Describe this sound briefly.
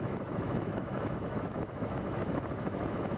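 A tour boat's engine running steadily with a low hum, under the rush of wind and water, with wind buffeting the microphone.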